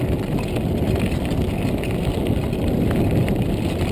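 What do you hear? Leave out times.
Montague Paratrooper Pro folding mountain bike rolling over a gravel trail: a steady crunch of tyres on gravel and rattle of the bike, with wind noise.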